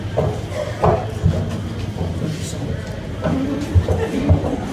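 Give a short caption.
Indistinct voices of people talking in a live venue, over a steady low hum, with a few sharp knocks.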